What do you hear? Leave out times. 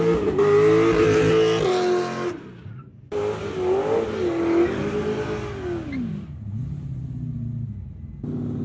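Drag cars accelerating hard down the strip, engines revving and climbing in pitch, in four separate passes that each cut off abruptly.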